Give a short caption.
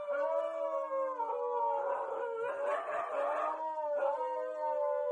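Huskies howling together: several long, held notes overlapping at different pitches, bending slowly up and down.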